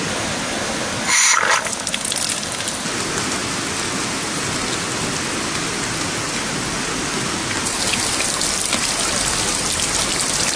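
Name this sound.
running water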